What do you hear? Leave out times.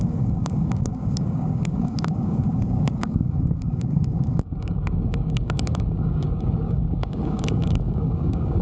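Wind rush and road noise from a car driving at speed on a wet highway, picked up by a camera mounted outside the vehicle.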